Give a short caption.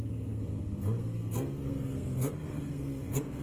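V6 engine with six individual throttle bodies and open velocity stacks, running and revving.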